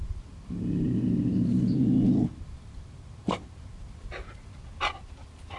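A black dog growling: one low, steady growl lasting about two seconds, followed by a few short, sharp sounds.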